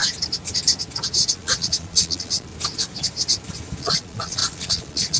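Felt-tip marker writing on flip-chart paper: a quick, irregular run of short, faint strokes.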